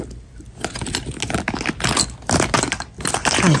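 Irregular rustling and light clicks of small cosmetic and toiletry items being handled and put back into a handbag.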